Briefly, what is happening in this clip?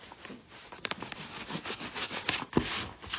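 Adhesive lint roller rolled quickly back and forth over black denim jeans: a rapid crackling rub of many small clicks.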